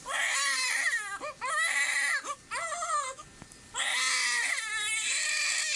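Newborn baby crying in a series of high wails with short breaths between them, the last one long and drawn out from about halfway through.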